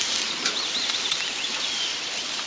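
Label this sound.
bird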